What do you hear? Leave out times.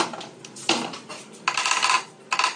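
Hard objects being handled on a work surface.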